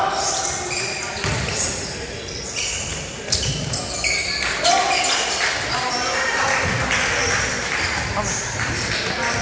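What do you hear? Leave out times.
Basketball bouncing on an indoor court during live play, with players' and spectators' shouts and calls echoing around a large gym.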